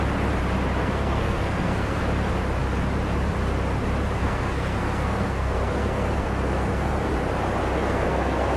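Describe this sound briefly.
Muddy flash flood rushing down a desert wadi: a loud, steady rush of water with a deep rumble underneath.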